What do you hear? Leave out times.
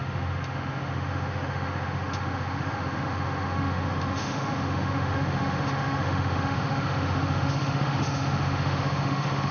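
Virginia Railway Express RP39-2C diesel locomotive approaching and passing, its engine drone growing steadily louder.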